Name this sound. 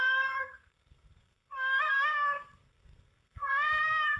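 cat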